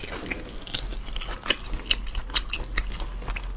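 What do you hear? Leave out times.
Close-miked chewing and biting of braised, sauce-soaked meat: an irregular run of short, wet mouth clicks and smacks.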